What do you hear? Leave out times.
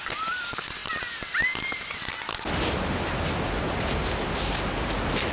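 Irregular sharp clicks and light taps.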